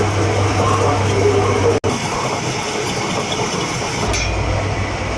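Metal lathe running, its chuck spinning a truck drive shaft part while the cutting tool turns the steel, with light metallic clinking over a steady motor hum. The sound breaks off briefly about one and a half seconds in.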